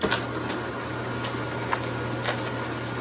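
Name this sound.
litter box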